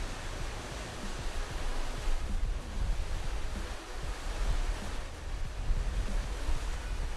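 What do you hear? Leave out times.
Steady rush of a tall waterfall, falling water making a dense, even noise with a deep rumble underneath.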